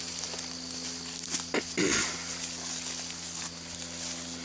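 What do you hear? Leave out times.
Footsteps through dry leaf litter.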